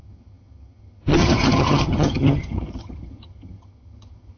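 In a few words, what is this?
car crash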